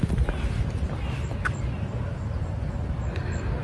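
Outdoor ambience with a steady low rumble and a faint distant shout, which might have been someone yelling 'jump'.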